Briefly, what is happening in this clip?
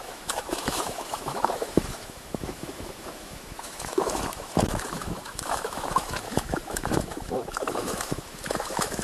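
Water splashing at the surface beside a kayak in irregular bursts.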